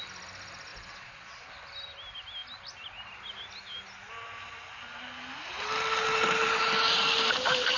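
Electric RC jet boat running fast on a 6S LiPo, faint at first as it crosses far out. About five and a half seconds in its motor whine rises in pitch and grows louder over the hiss of spray as it comes close, then dips and climbs again near the end. A bird chirps briefly a few times early on.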